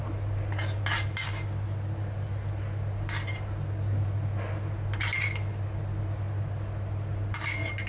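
A metal spoon clinking and scraping against a bowl while scooping out sauce, in four short bursts a couple of seconds apart, over a steady low hum.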